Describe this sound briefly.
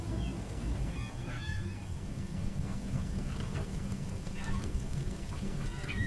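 Waterbirds calling.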